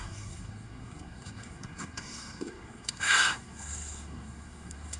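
Low steady hum inside a car cabin, with a few breathy exhales from a man whose mouth is burning from hot peppers; the loudest is a sharp hissing breath a little over three seconds in.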